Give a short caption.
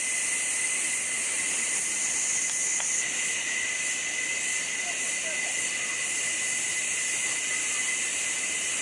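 Steady insect chorus.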